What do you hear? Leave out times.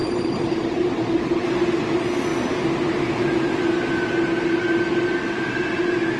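Metro train pulling in along the platform and braking to a stop.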